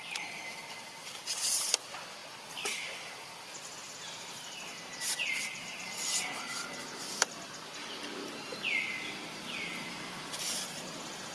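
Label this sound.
monkey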